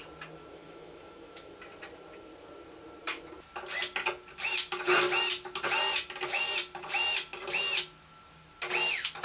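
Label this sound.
drill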